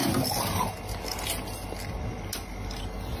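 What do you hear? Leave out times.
Thick freezer frost crunching and crackling.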